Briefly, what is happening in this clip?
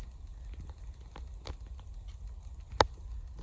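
Low steady outdoor rumble on the microphone, with a few sharp clicks.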